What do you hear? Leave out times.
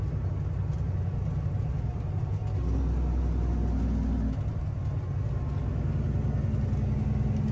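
Heavy diesel engine running steadily with a low drone.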